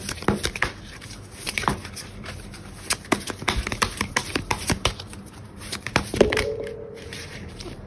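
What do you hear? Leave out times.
Oracle card deck being shuffled by hand: a quick, uneven run of card clicks and slaps.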